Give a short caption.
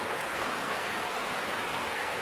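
Heavy rain pouring down in a steady, even hiss, with a few faint drop ticks.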